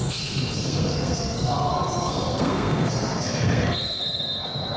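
Basketball game play in a gym hall: a ball bouncing on the hardwood court and many short, high sneaker squeaks, all with the hall's echo. About four seconds in, a longer steady high tone sounds.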